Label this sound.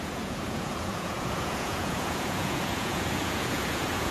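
creek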